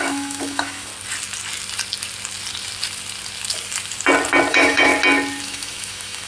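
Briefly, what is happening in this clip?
A spatula stirring a drumstick and tomato stir-fry in a sizzling kadai, with scattered scrapes and knocks against the pan.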